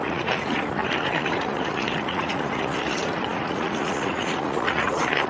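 Rigid inflatable boat running at speed across choppy river water: a steady rush of water and spray along the hull, with wind on the microphone.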